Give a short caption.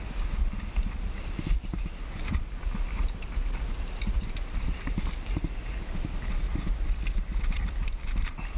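Wind buffeting a head-mounted camera's microphone.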